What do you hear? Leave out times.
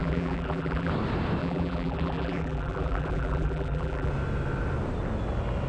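Heavy wind rush on the microphone over the Yamaha Aerox scooter's single-cylinder engine, running steadily at speed.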